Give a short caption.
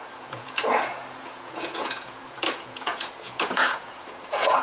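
Sharp metallic clinks and taps of hand tools on motorcycle parts as a new battery is fitted, about ten separate knocks spaced unevenly.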